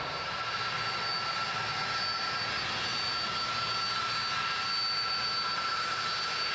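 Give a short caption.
Airbus A330-200 twin-engine jet airliner landing, its engines loud and steady.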